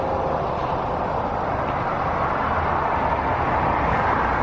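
Steady road and tyre noise of a car driving at highway speed, an even rush with no distinct events.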